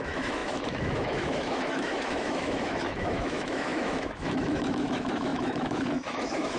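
Damp fishing clay being rubbed through a sieve by hand: a steady, loud rasping scrape. The sticky clay clings to the mesh.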